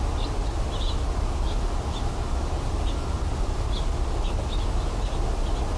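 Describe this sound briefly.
Small birds calling out of sight with short, high chirps scattered through the whole stretch, over a steady low background rumble.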